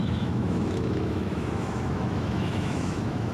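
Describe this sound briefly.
Many cruiser motorcycles rumbling past in a continuous procession.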